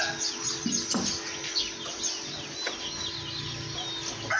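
Birds chirping, with a rooster's crow trailing off at the start and another loud crow beginning near the end.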